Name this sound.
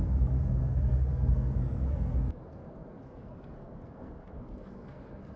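engine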